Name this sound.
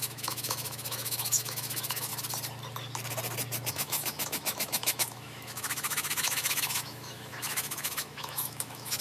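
nail file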